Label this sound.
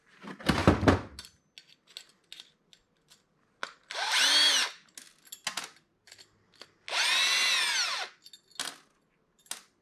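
cordless drill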